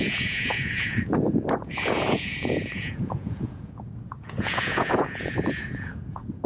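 A rider shushing a horse three times, each a long soothing "shh" of about a second or more, to calm it after a spook. Under it the horse's hooves clop unevenly at a walk on a paved lane.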